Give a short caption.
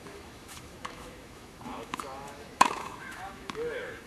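A tennis racket hitting the ball during backhand practice on a hard court.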